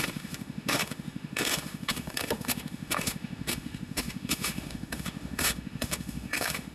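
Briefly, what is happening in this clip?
Vegetable stems being cut.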